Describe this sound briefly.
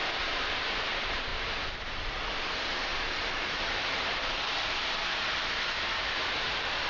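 LMS Black 5 4-6-0 steam locomotive 44871 venting steam: a loud, steady hiss.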